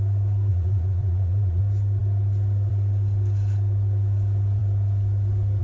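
Low, steady hum of an electric potter's wheel running, with a few faint scrapes of a texturing tool against the turning clay.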